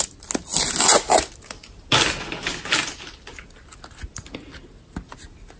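Masking tape being picked at and peeled off plastic card top-loaders, with crinkling and light taps of the stiff plastic. A few short rasping bursts in the first three seconds, then only faint small clicks of handling.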